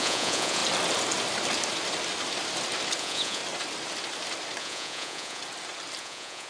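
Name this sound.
rain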